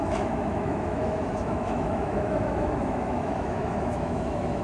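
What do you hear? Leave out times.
Steady background din of a large exhibition hall, a constant rumble with no distinct events standing out.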